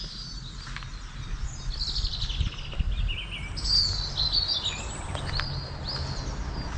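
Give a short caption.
Small birds chirping again and again.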